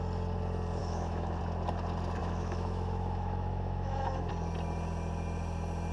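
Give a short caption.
Takeuchi TB014 mini excavator's diesel engine running steadily under hydraulic load, heard close up from on the machine. Several short scrapes come through as the steel bucket drags mud and gravel along the path.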